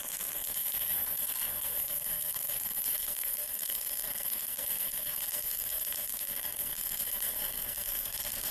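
Stick-welding arc crackling and sizzling steadily as a 2 mm electrode runs a bead on thin steel at 40 amps, DCEN. The arc is struck right at the start and burns without a break. The low current and thin rod are chosen to keep the thin base metal from burning through.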